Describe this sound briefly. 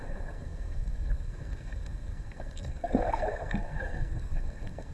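Sea water heard from a camera held underwater.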